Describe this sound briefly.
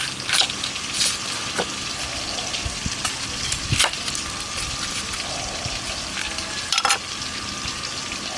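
Knife work on an onion over a wooden chopping board: scattered small clicks and taps while the onion is peeled.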